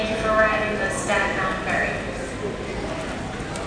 Waiting area of the Staten Island Ferry Terminal.
NY, USA, 14 April